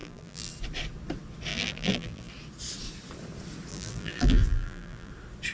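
Handling noises as a small plastic gauge pod and its loose wires are held and shifted against the dash: scattered light clicks and rustles, then one loud deep thump about four and a half seconds in.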